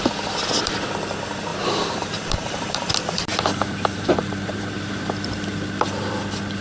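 Scattered sharp clicks and light taps, about ten of them, bunched around the middle. A faint steady low hum sits underneath from about halfway in.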